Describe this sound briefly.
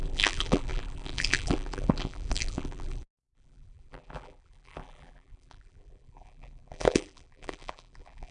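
Close-miked biting and chewing of ice blocks coated in matcha powder: a fast run of sharp, crisp crunches.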